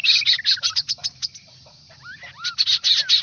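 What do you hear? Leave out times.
Several kaso-kaso (chestnut-capped babblers) calling at once.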